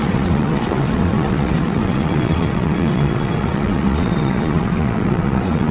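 Steady low rumble of a commercial kitchen's running equipment, such as the gas range burning under a large stockpot.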